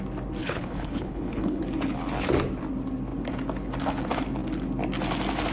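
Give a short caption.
A cardboard brownie box opened and handled on a stainless-steel cold plate: scattered sharp taps and knocks.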